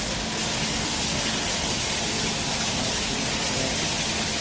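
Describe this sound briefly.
Steady rushing noise over a faint low hum, with no distinct events.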